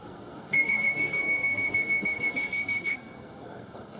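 A single high whistled note, held steady with a slight flutter for about two and a half seconds, starting just under a second in.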